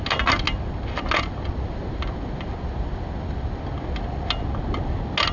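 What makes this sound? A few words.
gear rattling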